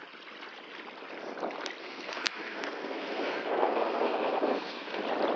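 Small lake waves lapping and splashing against shoreline rocks and a concrete boat ramp, swelling louder in the second half. A couple of sharp clicks come between one and a half and two and a half seconds in.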